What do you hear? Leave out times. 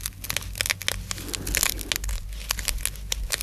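A small piece of broken glass handled between the fingers close to the microphones, giving dense, irregular crackling and sharp clicks with a few louder snaps.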